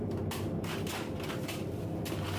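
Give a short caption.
A fishing boat's engine hums steadily underneath a run of short scrapes, knocks and clatters from crushed ice and plastic fish crates being handled in the ice hold.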